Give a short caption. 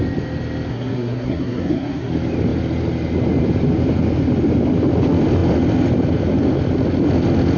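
A small motorcycle's engine runs steadily on the move.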